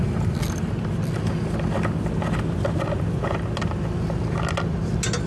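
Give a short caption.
Hand tool undoing the screws on a GY6 scooter's plastic fan cover: scattered small clicks and ticks, over a low steady hum.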